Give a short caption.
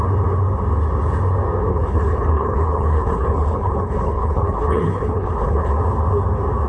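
Steady low hum and rumble from a Siemens-Duewag U2 light-rail car, even in level with no rise or fall in pitch.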